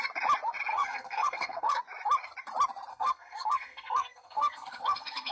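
A bird call repeated very evenly, about twice a second: each one a sharp click with a short rising note.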